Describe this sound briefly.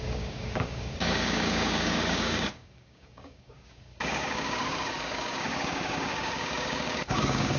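Cordless reciprocating saw cutting through the painted pine of a dresser.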